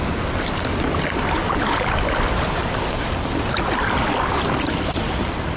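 Kayak paddle dipping and splashing in river water over several strokes, over a steady rush of water.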